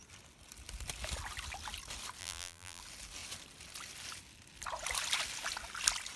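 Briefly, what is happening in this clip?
Shallow water sloshing and dribbling as hands swish raw chicken pieces to wash them.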